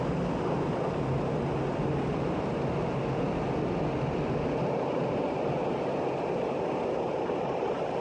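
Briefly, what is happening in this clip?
Steady rushing of wind and the ship's wake heard from the open deck of a large ship under way, over a low, even hum from the ship's machinery.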